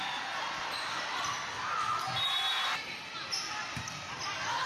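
Busy volleyball gym: players' and spectators' voices, with a volleyball thumping a few times, the sharpest hit about four seconds in.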